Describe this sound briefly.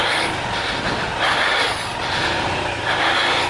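Royal Enfield Himalayan's single-cylinder engine running at low speed.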